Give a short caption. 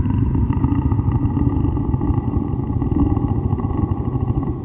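Dark ambient drone.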